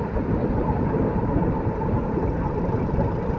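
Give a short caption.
Steady road noise heard while moving along a city avenue: wind buffeting the microphone over a low, even engine hum and passing traffic.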